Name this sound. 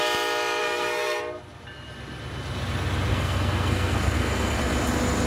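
train horn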